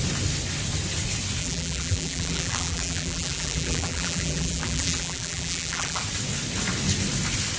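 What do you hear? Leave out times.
Steady rain hissing down during a thunderstorm, with thunder rumbling underneath.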